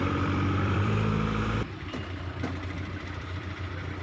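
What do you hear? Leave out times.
Kubota MU4501 tractor's four-cylinder diesel engine running steadily at low speed as the tractor drives down the steel unloading ramps.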